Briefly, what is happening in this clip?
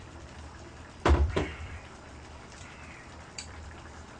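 A drinking glass set down on the table.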